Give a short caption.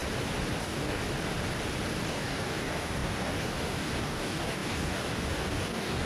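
Water pouring out of a concrete spillway outlet and rushing into the channel below, a steady, unbroken rushing noise.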